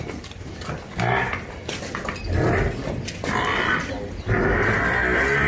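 Water buffalo calling: short calls about one and two and a half seconds in, then a longer, louder call starting near the end.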